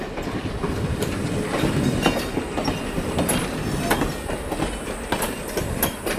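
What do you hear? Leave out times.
Passenger coaches and a caboose of a train rolling past at close range.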